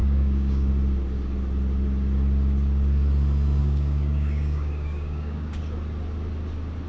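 Nippon Sharyo diesel multiple unit running along the line, heard from inside the passenger car: a steady low diesel drone over rolling noise. The engine's higher hum fades about four and a half seconds in.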